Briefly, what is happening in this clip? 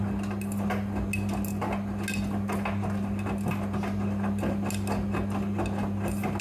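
Midea front-loading washing machine turning its drum.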